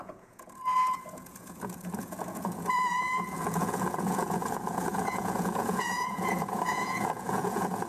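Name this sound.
Wimshurst machine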